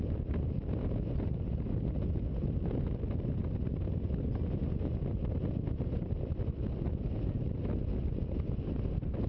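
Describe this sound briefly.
Steady low rush of wind and engine from a touring motorcycle cruising along the road, picked up by a camera mounted on the bike.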